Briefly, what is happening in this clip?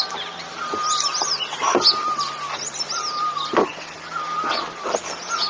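Birds calling.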